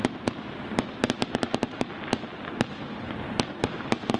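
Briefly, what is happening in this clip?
Aerial firework shells bursting in a continuous barrage.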